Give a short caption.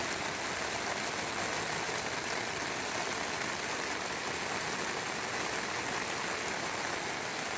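Heavy rain falling steadily on a McKinley tent, heard from inside the tent.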